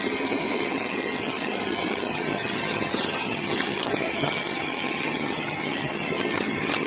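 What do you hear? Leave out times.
A steady mechanical hum with a low steady tone, broken by a few short sharp clicks.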